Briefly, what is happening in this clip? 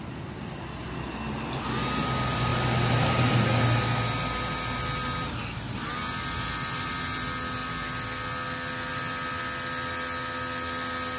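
Black & Decker BXPW1300 electric pressure washer running with a steady motor-and-pump whine over the hiss of the spray.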